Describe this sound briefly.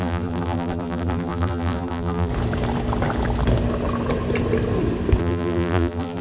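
Chicken stew in a thick tomato sauce simmering in a pot on the stove: faint bubbling and crackling, over a steady low hum.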